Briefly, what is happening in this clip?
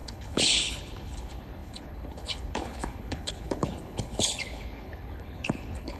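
Tennis rally: a ball struck by rackets and bouncing on the court, a string of sharp knocks at uneven spacing.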